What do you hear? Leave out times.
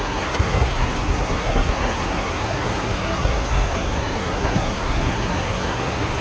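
Creek water rushing steadily over rock ledges, a constant even hiss of flowing water.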